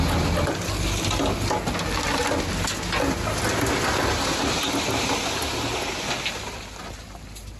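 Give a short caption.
Heavy earthmoving machinery at work: a low engine drone with many sharp clanks and knocks of metal and rock. The sound shifts abruptly a few times.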